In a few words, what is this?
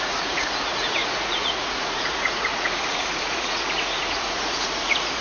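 bird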